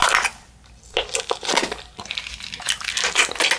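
Biting and chewing soft gummy jelly candy, heard as bursts of crackly clicks and crinkling, with a brief pause about half a second in.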